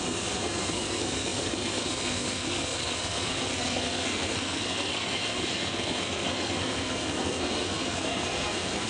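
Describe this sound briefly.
Freight train of covered hopper cars rolling steadily past, with loud, continuous wheel-on-rail noise from the passing cars.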